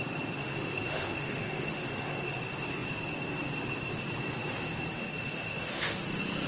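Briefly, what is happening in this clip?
Outdoor ambience.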